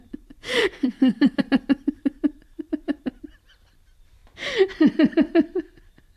Recording a woman's laughter by telling a joke. Recorded on a Tascam dr-40 Recorder.